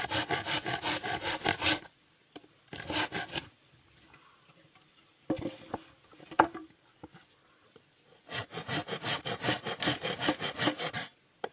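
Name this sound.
hand saw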